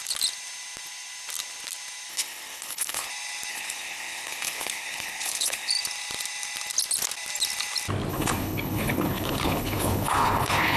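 Hard plastic ClicBot robot modules handled and clicked together, giving scattered sharp clicks and knocks. A low steady hum comes in about eight seconds in.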